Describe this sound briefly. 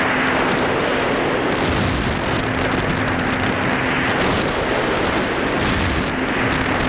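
Onboard sound of a ParkZone Radian electric glider under power.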